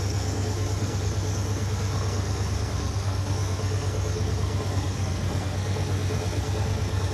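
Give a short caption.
Chrysler 440 big-block V8 idling steadily, with a soft knock-like noise in its running that in person sounds more like a suction sound: a sign of something wrong inside the engine.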